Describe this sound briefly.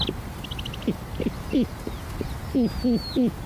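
Snowy owl calling in low hoots: a few single calls.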